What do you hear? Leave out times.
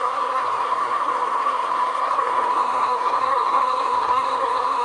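HO scale model train running slowly: a CSX diesel locomotive pulling gondolas of scrap, giving a steady engine-like hum with a high steady whine.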